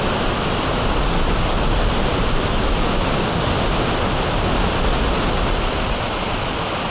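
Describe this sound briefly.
Small Great Lakes waves breaking and washing in, a steady hiss of surf.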